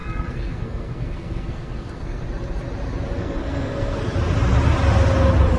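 Road traffic with a heavy truck passing close by: a steady low rumble that swells about four seconds in, with engine and tyre noise peaking and the engine note dropping slightly as it goes past.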